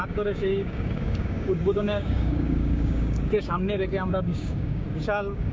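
A man talking outdoors, in short phrases with pauses, over road traffic. A motor vehicle's low engine rumble swells up about two seconds in and fades about a second later.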